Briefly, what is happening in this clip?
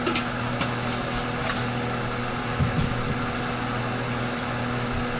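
Stove range hood fan running with a steady hum. A few light clicks and taps sound over it.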